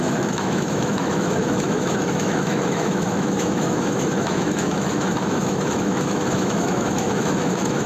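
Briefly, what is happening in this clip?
Newspaper web printing press running at speed, a loud, steady mechanical din with a faint steady hum under it.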